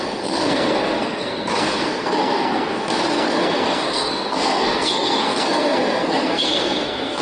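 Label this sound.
tennis ball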